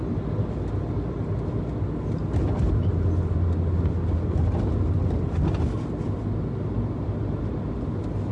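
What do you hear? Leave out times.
Car driving along a city street: a steady low engine drone and road rumble, with the engine note swelling a few times and a few brief bumps.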